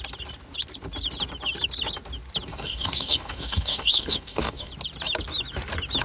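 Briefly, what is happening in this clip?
A brood of young Rhode Island Red chicks peeping without pause: many short, high-pitched peeps that slide downward, overlapping one another, with scattered light taps among them.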